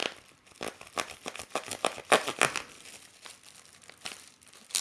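Plastic wrapping being crinkled and pulled open by hand, a run of irregular crackles, with some tearing of packing tape.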